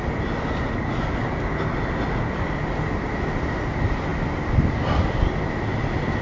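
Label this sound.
alarm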